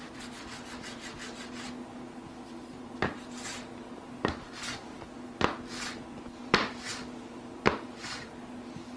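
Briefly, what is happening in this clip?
Wooden-bodied hand plane working over a wooden panel, trimming a dried epoxy fill flush. Six sharp knocks as the plane comes down on the board, each with a short scraping hiss of the blade taking a shaving.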